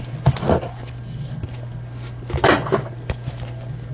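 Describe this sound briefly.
Gloved hands opening a small cardboard trading-card box and handling the card stack.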